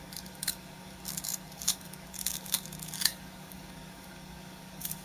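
Thin pry tool scraping and clicking in the seam of a small plastic action-camera case as its snap-on LCD cover is worked loose: a string of short clicks and scrapes through the first three seconds or so, then two more about five seconds in.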